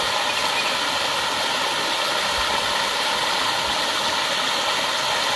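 Stream water rushing and splashing steadily down a small chute, a constant hiss with little low rumble.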